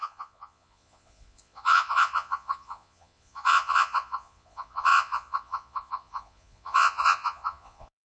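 An animal calling outdoors in about five short bursts of rapid rattling notes, each burst lasting about a second with short gaps between.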